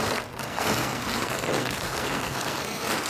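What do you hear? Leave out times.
Plastic crash-wrap film being peeled off a boat's gelcoat and bunched up by hand.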